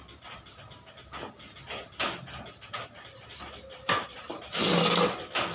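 Light clicks, taps and rubbing of wooden cage parts being handled and fitted together, with a sharper click about four seconds in and a louder, brief rasping noise about five seconds in.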